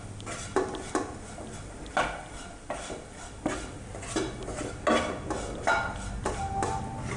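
A spatula stirring and mixing boiled potato pieces in a nonstick frying pan: irregular scrapes and taps against the pan, with a few louder knocks about two, five and five and a half seconds in.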